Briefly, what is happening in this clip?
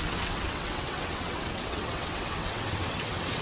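Heavy rain pouring onto pavement and a flooded street.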